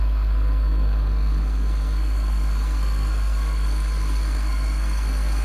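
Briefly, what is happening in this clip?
Okuma CNC mill machining a Nylotron plastic part with an end mill: a loud steady low hum of the running machine, with a few thin steady whining tones above it.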